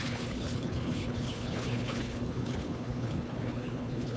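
Steady low hum with a few faint, short bird chirps and light clicks of a paper tag being handled.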